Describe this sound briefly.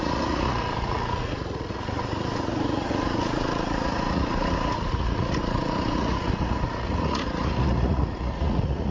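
Off-road motorcycle engine running as the bike is ridden, its revs rising and falling over and over, heard close up from a camera mounted on the bike.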